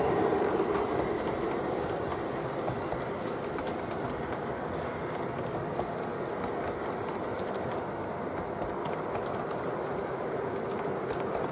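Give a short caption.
O gauge model freight cars rolling past on three-rail track: a steady rumble of metal wheels on the rails, with faint clicks throughout.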